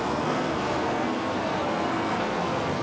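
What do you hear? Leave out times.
Busy city street traffic: steady noise of passing cars and their engines, with a low engine drone underneath.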